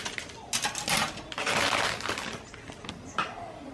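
Plastic model-kit runners clattering and clicking as they are handled and laid on a wooden table, with rustling of their clear plastic bag. A few short bursts, the loudest about two seconds in.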